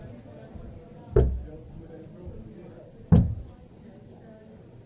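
Steel-tip darts striking a Winmau Blade 4 bristle dartboard: two sharp thuds about two seconds apart, and a third just at the end.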